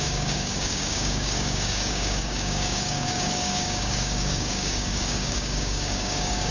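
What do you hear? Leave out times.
Electric-motor-driven flake-ice delivery machine of a concrete cooling system, running steadily.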